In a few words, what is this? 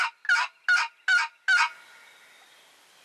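turkey call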